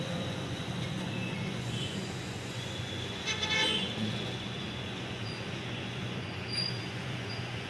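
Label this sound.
traffic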